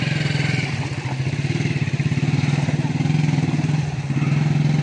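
A small motorcycle-type engine running steadily close by: an even low drone made of rapid, regular firing pulses.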